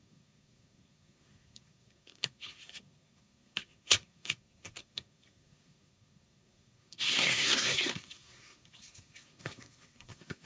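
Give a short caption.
Plastic CD jewel case being handled and opened, with scattered sharp clicks and knocks. Paper from the folded booklet rustles in short bursts as it is pulled out and unfolded.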